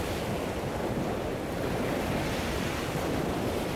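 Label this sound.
ocean waves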